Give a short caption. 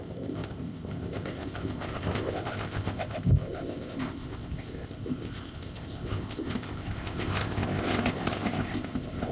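Tippler pigeons cooing, a continuous murmur with scattered clicks.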